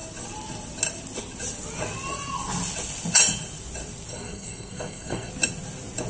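Metal spoon stirring grated dry coconut in a stainless steel pot: faint scrapes and light clicks, with one sharp clink of metal on metal about three seconds in.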